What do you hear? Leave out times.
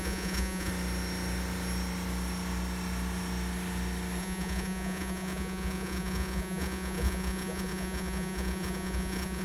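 Fishing boat's inboard engine running steadily at cruising speed, a constant low drone with a steady hum, over the rush of water along the hull.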